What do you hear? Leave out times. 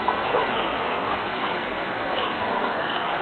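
Outdoor evening ambience heard through a Ring doorbell camera's microphone: a steady hiss with faint, scattered short bird chirps.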